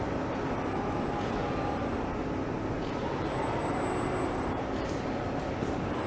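Steady machine noise of an automated electric-motor assembly line with industrial robot arms at work, a dense even hum with a thin, steady high whine above it.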